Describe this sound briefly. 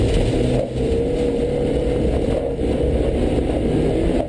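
Mazda Miata rally car's four-cylinder engine revving up and easing off repeatedly as it is driven hard around a dirt rallycross course, its pitch rising and falling.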